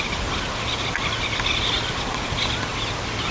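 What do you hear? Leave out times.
Many distant birds calling, a steady scatter of faint chirps and short whistles.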